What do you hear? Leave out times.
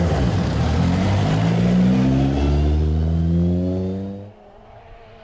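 Toyota Starlet rally car's 4A-GE 16-valve four-cylinder engine at high revs, its pitch falling and rising with the throttle and stepping through sequential gear changes.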